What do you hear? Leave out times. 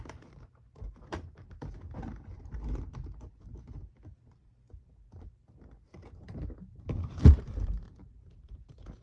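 Toy packaging being handled and pried at by hand: irregular clicks, taps and knocks.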